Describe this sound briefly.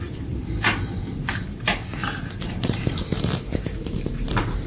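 Boiled sheep's head meat being torn off the skull and jaw bones by hand.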